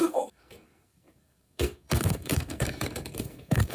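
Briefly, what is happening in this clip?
A few short throaty vocal sounds.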